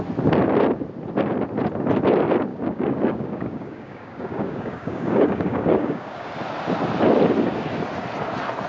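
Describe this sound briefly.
Wind buffeting the microphone outdoors, rising and falling in irregular gusts.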